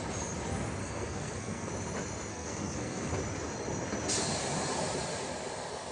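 Goods train wagons rolling past on the next track: a steady rumble and clatter of steel wheels on rail, with a thin high wheel squeal. About four seconds in, a loud high hiss comes in and stays.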